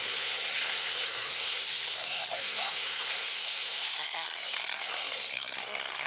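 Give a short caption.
Demolition-derby compact cars' engines revving hard, rising and falling in pitch again and again, over a steady wash of crowd noise from the grandstand.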